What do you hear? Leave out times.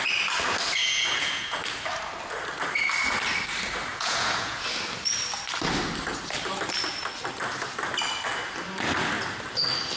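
Table tennis rally.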